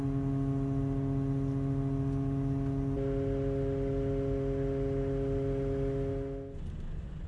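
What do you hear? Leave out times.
Truck-mounted loader crane's hydraulics running, a steady pitched whine over the truck's diesel engine while the crane sets a suspended load.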